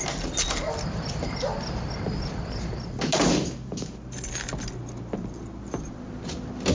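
Keys jangling and clicking in the hand, with one louder clatter a little past two and a half seconds in, then two knocks near the end as a refrigerator door is pulled open.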